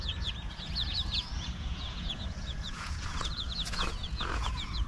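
A flock of small birds chirping in quick, high, repeated chirps over a steady low rumble, with a brief louder noise about four seconds in.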